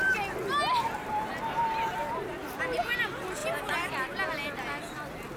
On the central square of Amsterdam, tourists giving rice to the pigeons, teenagers shouting everytime pigeons land on the hands.